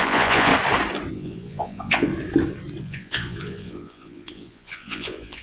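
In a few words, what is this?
paper napkin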